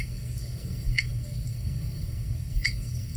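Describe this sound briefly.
Four sharp taps of a fingertip on a rugged tablet's touchscreen, irregularly spaced, over a low steady hum.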